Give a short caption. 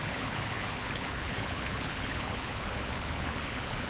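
Shallow stream running steadily over its bed, an even rushing wash of water.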